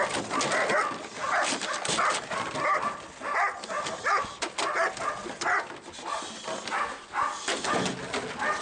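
German shepherd on a leash barking in a rapid, unbroken run, about three barks a second, at a helper who is agitating it. Empty plastic jugs and bottles clatter and scrape on concrete in between the barks.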